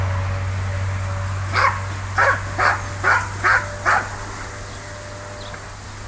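A dog barking six times in quick succession, about two barks a second, then falling quiet, over a steady low hum.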